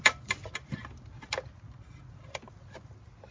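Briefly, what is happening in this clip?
Plastic clicks, knocks and rattles as the cylinder 6 ignition coil pack of a BMW N54 engine is unclipped and levered out of the cylinder head cover with a screwdriver. The sounds come in scattered single clicks.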